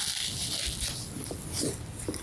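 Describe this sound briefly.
A frozen foam kitchen sponge with a scouring pad is bitten and chewed.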